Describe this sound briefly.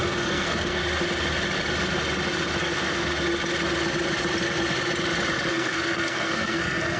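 Electric motor of a homemade coconut grater running, turning a V-belt pulley and shaft in pillow-block bearings that spin the stainless grating head.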